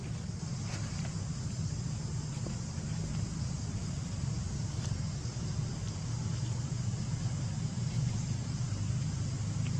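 Steady outdoor background noise: a low rumble under an even high hiss, with a few faint clicks and no clear event.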